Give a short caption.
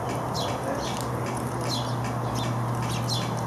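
House sparrows chirping at a garden feeder.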